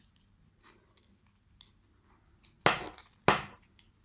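Thick knitting needles clicking and scraping against each other as stitches are purled two together: faint scattered ticks, then two sharper clicks about half a second apart near the end.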